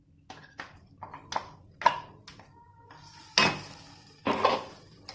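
Steel grinder jar knocked against a nonstick kadai to empty out thick masala paste: a string of sharp knocks, one leaving a faint metallic ring. Near the end, a wooden spatula scrapes the paste around the pan in two longer strokes.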